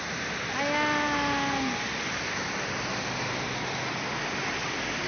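Steady rushing outdoor background noise.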